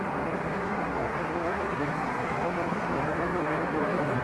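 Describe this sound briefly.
Steady rush of wind and surf on a beach, with wind buffeting the microphone.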